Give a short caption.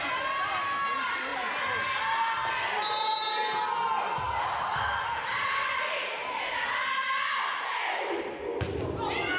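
A volleyball rally on a hardwood gym court: the ball being struck and players' shoes on the floor, with indistinct voices and calls echoing in the large hall.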